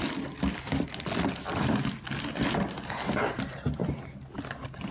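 Crinkly packaging or a bag rustling as it is handled, with quick irregular crackles.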